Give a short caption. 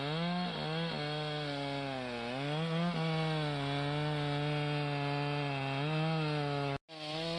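Two-stroke petrol chainsaw cutting into a tree trunk at full throttle, its engine pitch sagging and recovering again and again as the chain bites into the wood.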